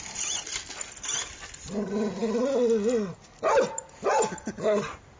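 Dog barking at a remote-control car: a drawn-out wavering whine about one and a half seconds in, then three sharp barks about half a second apart.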